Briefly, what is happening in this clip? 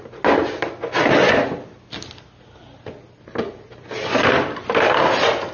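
Thin plastic armor pieces being handled and pulled apart on a table: irregular scrapes, rustles and knocks.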